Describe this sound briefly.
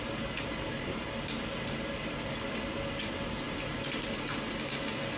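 Beef short ribs crackling on a tabletop charcoal grill.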